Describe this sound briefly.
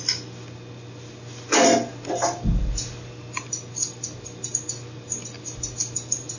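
Thinning shears snipping through a Shih Tzu's coat.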